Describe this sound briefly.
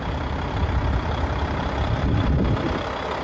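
Truck diesel engine of a 2008 DAF 105.460 (a PACCAR MX 12.9-litre six-cylinder) idling steadily, growing louder and quieter as the microphone moves around the truck.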